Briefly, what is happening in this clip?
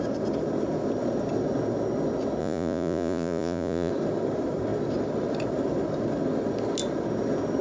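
Steady rushing noise of a forge running, with a faint metallic click now and then from pliers working hot wire.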